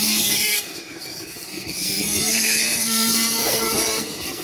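Several racing cars' engines running hard as they lap a short oval, a steady droning engine note with a wash of track noise. The sound dips briefly about a second in, then grows louder through the middle as cars pass close.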